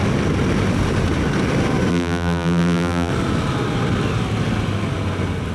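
Yamaha FJR1300's inline-four engine running at road speed, with wind and road noise on the onboard microphone; the sound fades steadily toward the end.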